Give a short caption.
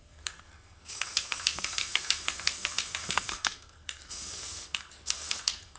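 Aerosol spray-paint can spraying blue paint onto a wooden pinewood derby car in three hisses.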